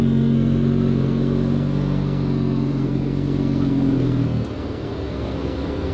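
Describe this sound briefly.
The swapped-in Audi RS3 2.5 TFSI five-cylinder of a tuned VW Golf 7.5 R idling with a steady hum.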